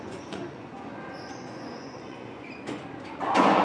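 Racquetball play in an enclosed court: faint ball bounces and shoe squeaks on the hardwood floor, then about three and a half seconds in a loud serve, the racquet striking the ball and the ball hitting the walls, echoing around the court.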